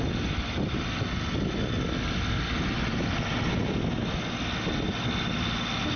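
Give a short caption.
Toro Dingo TX 1000 mini skid steer running steadily while it is driven on its tracks and raises and lowers its loader bucket, with a faint steady high whine over the engine.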